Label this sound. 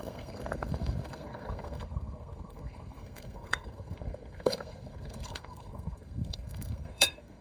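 water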